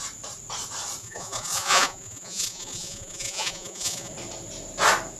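Chalk writing on a chalkboard: a series of short, faint scratching strokes as a word is written, the last two near the end louder.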